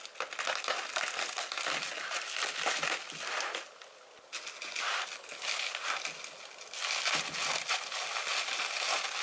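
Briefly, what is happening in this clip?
Bubble wrap being cut with scissors and pulled off a cardboard box: a run of plastic crinkling and rustling with small crackles and snips.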